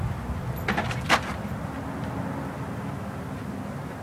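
A Jack Russell terrier jumping at plastic sheeting: two short crackles of plastic about a second in, over a steady low rumble.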